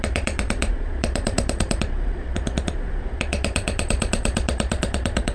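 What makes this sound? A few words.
leather beveler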